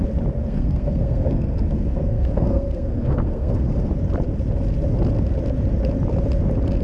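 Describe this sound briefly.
Wind rushing over the microphone of a camera riding along on a bicycle, over a steady low rumble and hum from rolling along the path, with scattered small knocks and rattles.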